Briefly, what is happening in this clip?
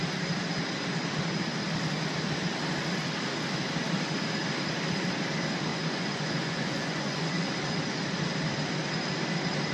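Steady loud aircraft-hangar noise: a constant low rumble and hiss with a thin steady whine over it.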